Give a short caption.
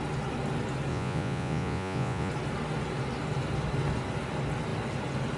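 Steady low machine hum over an even rushing noise, unchanging throughout; the knife strokes through the meat make no distinct sound above it.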